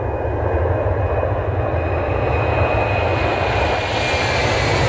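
Aircraft engine noise fading in, then running steadily: a deep rumble under a wide hiss, with a faint high whine above it.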